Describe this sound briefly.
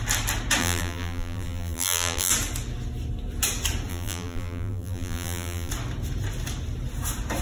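Masking tape being pulled off the roll in short rips while a panel is masked for paint.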